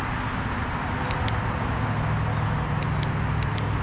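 Low rumble of road traffic with a steady vehicle engine hum that grows stronger about one and a half seconds in. Short sharp clicks come in four quick pairs over it.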